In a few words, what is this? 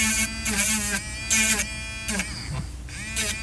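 electric eraser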